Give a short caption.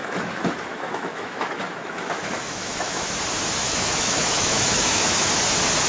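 Hail falling, with separate hailstone hits standing out from a steady patter.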